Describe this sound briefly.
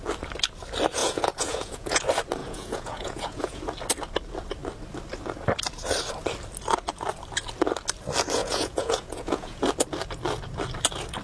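Close-miked eating.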